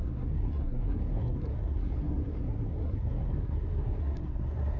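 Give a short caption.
Cabin sound of a 2005 Saturn Ion's 2.2-litre four-cylinder and five-speed manual on the move: a loud, steady low rumble of engine and road with a heavy vibration shaking the car.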